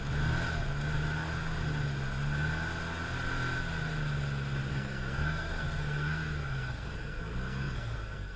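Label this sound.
snowmobile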